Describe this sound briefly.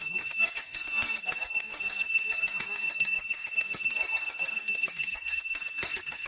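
A puja bell rung rapidly and continuously, its strikes coming in a fast even run with a steady high ring, during the ritual bathing of the deity.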